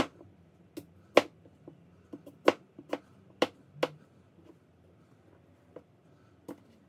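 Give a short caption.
Kitchen knife chopping apples on a cutting board: sharp, irregular knocks of the blade striking the board, often two or three in quick succession.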